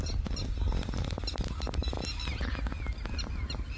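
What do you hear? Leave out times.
Birds calling with many short, repeated chirps, over a steady low rumble.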